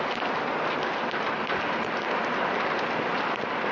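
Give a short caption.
Torrential rain falling steadily.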